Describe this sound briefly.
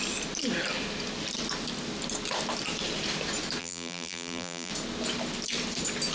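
A spoon clinking and scraping against a bowl while eating, in scattered irregular taps, over a faint steady hum.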